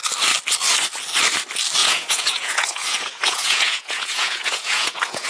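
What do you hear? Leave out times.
Close-up eating sounds of fresh fruit being chewed.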